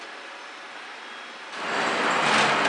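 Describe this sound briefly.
Industrial machinery running: a steady background noise.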